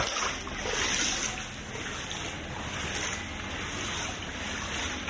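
Shallow floodwater splashing and sloshing as someone wades through it, with louder splashes near the start and about half a second in.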